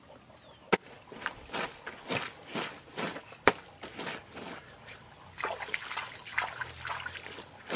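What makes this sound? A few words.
frog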